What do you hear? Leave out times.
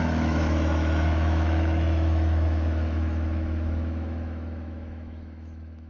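Aviat Husky light aircraft's piston engine and propeller on a low flyby.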